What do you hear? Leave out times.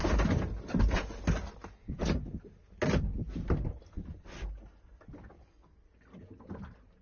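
Irregular knocks and thumps on a small fishing boat's deck, with handling noise.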